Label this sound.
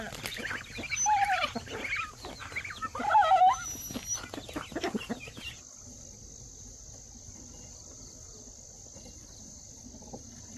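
chicken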